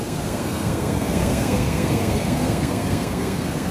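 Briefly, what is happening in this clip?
Sea surf: small waves breaking and washing up a sandy beach.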